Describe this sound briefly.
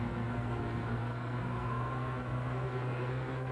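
Vehicle engine running steadily at driving speed, a low drone heard from inside the cab on a rough dirt track.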